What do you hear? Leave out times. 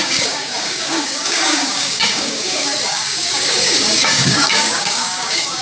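Fried rice frying on a hot round dakgalbi griddle pan while a spatula stirs and chops it, a steady sizzle under many quick clicks and scrapes of the spatula on the pan.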